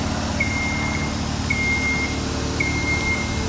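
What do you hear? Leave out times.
Genie GS-2668RT rough-terrain scissor lift driving slowly with its platform raised.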